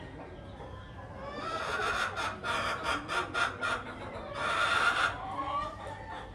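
A chicken calling: a run of quick, loud clucks, about four a second, from about two seconds in, then one longer held call about five seconds in.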